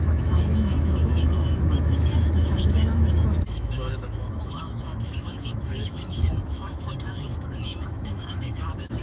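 Road noise inside a moving car's cabin at motorway speed: a steady low drone of tyres and engine. The drone drops sharply a little under four seconds in, with faint indistinct voices over it.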